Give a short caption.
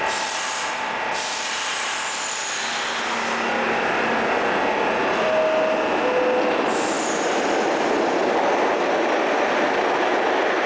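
R68 subway train standing in the station with a steady hum from its equipment and scattered clanks and clicks.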